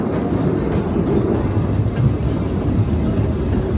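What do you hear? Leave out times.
Postojna Cave's open electric cave train running steadily along its track, a dense continuous rail noise.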